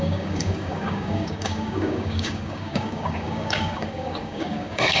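Metal spoon and fork tapping and scraping on a plate while eating: light scattered clicks, with a sharper clink near the end.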